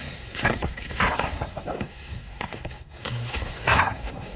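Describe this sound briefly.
Pages of a paperback colouring book being turned one after another, each turn a short papery swish and rustle, with a hand brushing over the paper between turns.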